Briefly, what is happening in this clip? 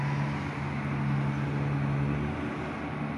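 Steady traffic noise from a busy multi-lane toll road: tyre rush and engine hum of passing cars, trucks and buses.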